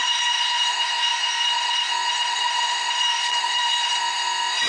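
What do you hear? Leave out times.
Demodulated FM downlink from the amateur satellite AO-92 (Fox-1D), played back through a software-defined radio: a steady, buzzy 1 kHz tone with a string of overtones.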